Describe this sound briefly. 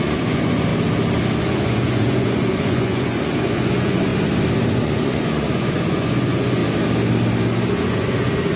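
Indian Railways WAG-7 electric locomotive running with a steady low machine hum.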